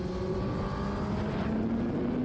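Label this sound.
motorcycle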